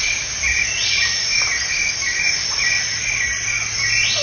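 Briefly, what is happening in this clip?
Jungle ambience of insects and frogs calling together.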